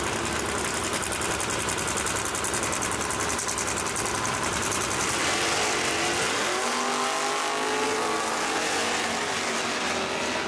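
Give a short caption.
Drag cars launching side by side and accelerating hard down the strip, the engine note climbing in pitch again and again through the gears.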